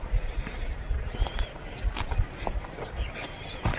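Wind buffeting the microphone with a low rumble, broken by scattered light clicks and knocks. A faint bird chirp comes about one and a half seconds in.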